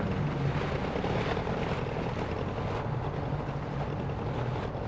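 Steady low engine drone, running evenly without change.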